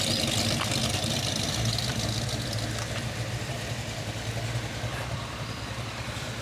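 A car engine running slowly with a steady low note, growing gradually fainter.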